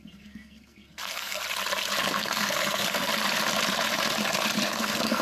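Water being poured out of a bucket in a steady rushing gush for about four seconds, starting and stopping abruptly.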